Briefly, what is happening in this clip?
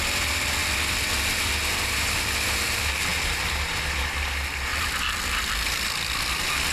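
Racing kart engine running, its pitch rising and falling with speed, over a heavy low rumble.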